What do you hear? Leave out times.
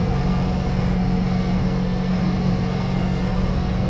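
Motorboat engine running steadily under way while towing a rider, with rushing water and wind from the wake.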